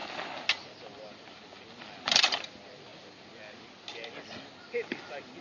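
Steel rapier blades clashing: a couple of sharp clicks at the start, then a loud, rapid rattle of several strikes a little over two seconds in. Voices follow near the end.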